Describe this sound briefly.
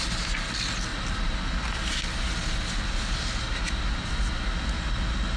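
Sheets of paper handled and slid about in a metal tool box drawer, a few faint rustles over a steady low background hum.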